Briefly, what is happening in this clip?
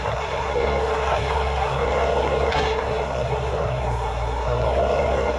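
Caterpillar excavator working, its diesel engine running steadily under a low rumble with a whine that sags slightly in pitch now and then. Several short knocks and clatters come through it.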